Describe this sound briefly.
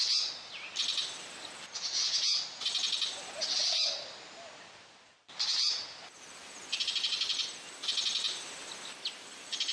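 Burmese shrike calling.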